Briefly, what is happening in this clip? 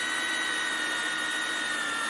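A drone's motors and propellers in flight: a steady high whine over a hiss.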